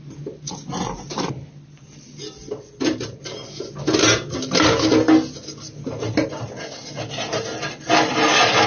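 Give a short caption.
Metal clinks, knocks and scraping from the rusty parts of an old Columbia family scale and hand tools being handled.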